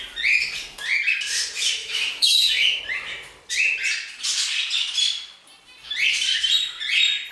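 Several pet cockatiels and budgerigars calling at once: a dense run of short squawks and chirps with a short lull about five seconds in.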